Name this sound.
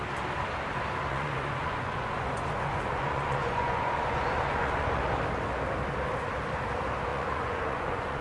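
vehicle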